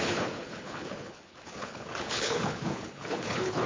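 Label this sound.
scrap metal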